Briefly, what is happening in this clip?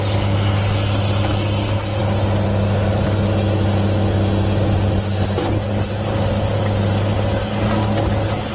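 Feller buncher's diesel engine running steadily.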